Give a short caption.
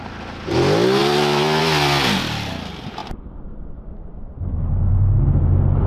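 Ducati DesertX's 937 cc L-twin engine revving hard up and down in several quick bursts, with steadier running between them. Later it runs steadily under a scatter of light clicks and clatter.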